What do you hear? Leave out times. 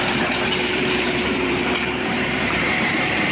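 Heavy vehicle running steadily.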